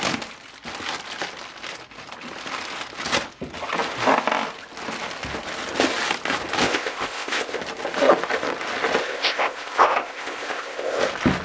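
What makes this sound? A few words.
bubble wrap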